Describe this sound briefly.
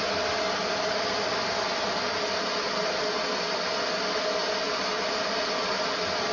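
A low rumble with irregular knocks.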